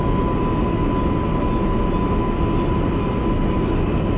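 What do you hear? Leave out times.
Interior of an R188 subway car running along the track: a steady rumble and rail noise with a constant thin high tone.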